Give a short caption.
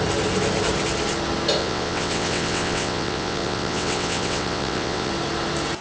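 Hands rolling and pressing a moist minced-meat and grated-potato köfte mixture between the palms, a soft rubbing sound repeated in short patches over a steady low hum.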